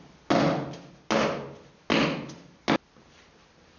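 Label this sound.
bangs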